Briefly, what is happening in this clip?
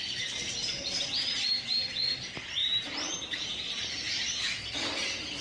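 Many caged canaries and small finches chirping and singing together, a dense chatter with quick runs of repeated high notes.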